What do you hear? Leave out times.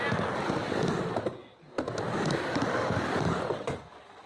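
Skateboard wheels rolling up and down a vert ramp in three long passes, each starting with a sharp clack of the board at the turn.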